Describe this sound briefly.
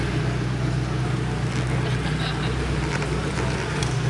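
Koenigsegg One:1's twin-turbo 5.0-litre V8 idling with a steady deep note.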